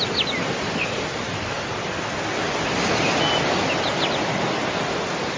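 Sea surf washing up a sandy beach as a steady hiss, with short high bird chirps now and then.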